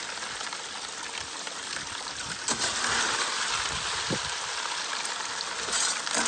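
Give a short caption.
Pumped water gushing steadily over gravel in a homemade five-gallon-bucket highbanker's plastic classifier screen. Now and then stones clatter against the plastic.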